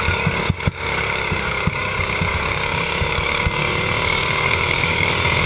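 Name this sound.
kart engine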